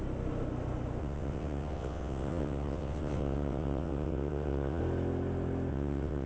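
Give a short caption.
Chinese GY6 scooter's single-cylinder four-stroke engine running under way, with road and wind noise.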